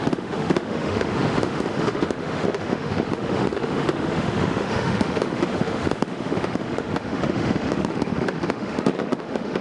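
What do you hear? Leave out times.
Many fireworks and firecrackers going off at once across a city: a dense, unbroken barrage of bangs and crackles.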